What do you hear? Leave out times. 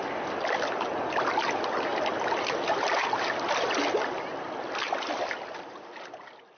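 Rushing river water with scattered splashes.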